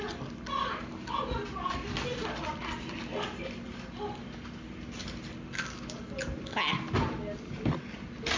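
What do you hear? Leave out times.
Low, indistinct boys' voices with mouth and chewing noises as they eat fries.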